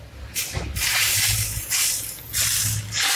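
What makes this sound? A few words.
frying pan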